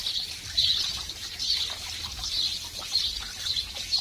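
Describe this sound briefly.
Birds chirping in quick, high-pitched, continuous twitters.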